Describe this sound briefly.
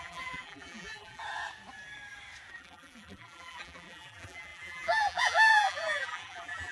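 Gamefowl roosters crowing, several overlapping at once.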